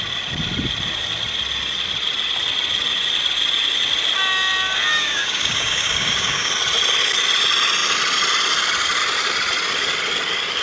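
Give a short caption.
Model diesel locomotive with a DCC sound decoder, playing a diesel engine sound through its small onboard speaker as it passes with a train of vans.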